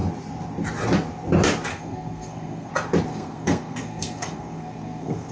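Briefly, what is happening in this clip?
Scattered light clicks and taps of a hobby knife working along a laser-cut birch plywood fuselage to free it from the building board.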